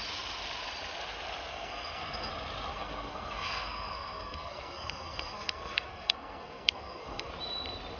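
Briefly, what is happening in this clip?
Steady vehicle traffic noise with a low rumble.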